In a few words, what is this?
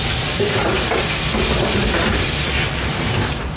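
kitchen sounds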